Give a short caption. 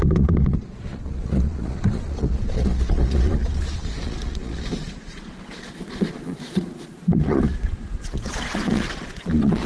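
Double-bladed kayak paddle dipping and pulling through the water in repeated strokes, each with a splash and trickle of water, over a low rumble of wind on the microphone.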